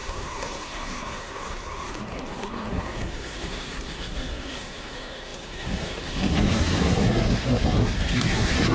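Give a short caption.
Riding noise from a bicycle on the move: a steady, slightly wavering hum for most of the stretch.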